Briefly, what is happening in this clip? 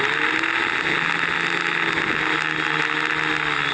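DJI Flame Wheel quadcopter's electric motors and propellers buzzing steadily, heard from the camera mounted on the craft, with a hiss of rushing air. The motor pitch rises and falls a few times as the throttle changes.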